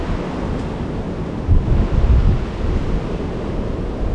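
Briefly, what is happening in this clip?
Steady wash of sea surf on a beach.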